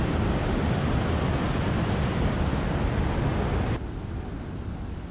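Fast-flowing mountain stream rushing under a wooden footbridge: a loud, steady rushing hiss that cuts off abruptly about three and a half seconds in, leaving a quieter, duller hiss.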